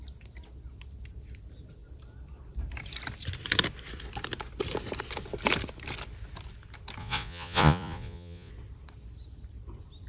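Rustling with a string of small clicks and knocks, busiest from about two and a half to seven and a half seconds in, with two sharper knocks, one near the middle and one near the end of that stretch.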